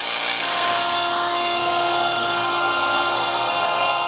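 An electric jigsaw cutting a circle from a wooden board, then a Festool OF 1010 router running steadily as it shapes the circle's edge. The tool noise stops abruptly near the end.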